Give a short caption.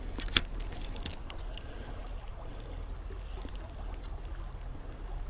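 Shallow stream water trickling softly.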